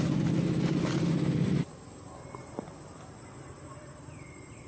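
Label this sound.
rumble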